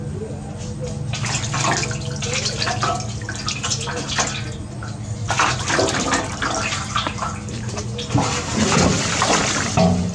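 Water splashing and sloshing in an aluminium basin as a newborn monkey's body is washed by hand, in uneven bursts, then water spilling as the basin is tipped near the end. A brief loud scrape comes at the very end.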